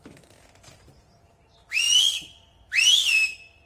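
Two short, loud, high whistles about a second apart, each sliding quickly up to a held note and then dropping away; a few faint knocks come before them.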